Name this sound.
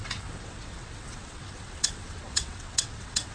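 lighter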